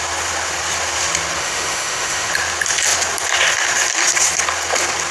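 Steady hiss and low hum of background room noise, with a few faint clicks and rustles between about two and a half and four and a half seconds in.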